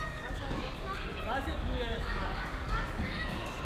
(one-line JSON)
{"title": "wolfsburg, autostadt, mobiversum", "description": "nachmittagsbetrieb, kinder auf tretfahrzeugen, elternrufe\nsoundmap:\ntopographic field recordings and social ambiences", "latitude": "52.43", "longitude": "10.79", "altitude": "62", "timezone": "GMT+1"}